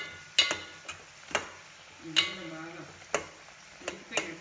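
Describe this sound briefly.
Finely chopped onions sizzling in oil in a clay pot, still giving off their water before they brown.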